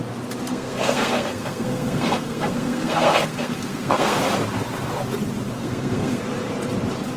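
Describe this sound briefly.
Mazda Miata's four-cylinder engine revving up and down through an autocross run, heard from inside the cabin. Loud rushes of water spray from the tyres through standing water hit the car several times.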